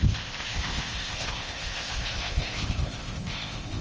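Garden hose spraying water onto a log, a steady hiss of spray.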